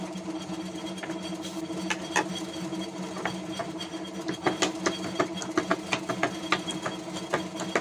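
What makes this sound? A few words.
hammer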